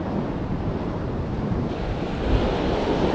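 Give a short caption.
Small surf breaking and washing up a sandy beach, with wind buffeting the microphone.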